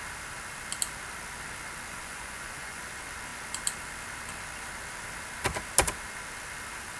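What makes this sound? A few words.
computer mouse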